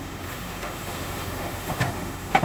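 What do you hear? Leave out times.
JCB 3DX Ecoxcellence backhoe loader's diesel engine running, its note swelling in spells as it works the backhoe arm and bucket in sand, with scattered sharp knocks.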